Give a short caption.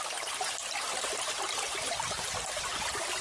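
Small rocky stream running steadily over and between stones, a continuous rush and splash of water, with a low rumble under it in places.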